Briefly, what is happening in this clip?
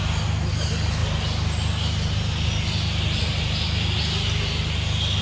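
Outdoor forest ambience.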